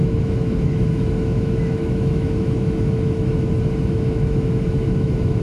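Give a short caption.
Steady cabin noise of a Boeing 737-800 on approach, inside the cabin over the wing: the CFM56 engines' deep rush with a steady humming tone that shifts slightly in pitch a few times.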